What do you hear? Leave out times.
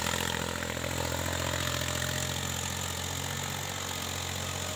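Mahindra Sarpanch 275 tractor's three-cylinder diesel engine running steadily.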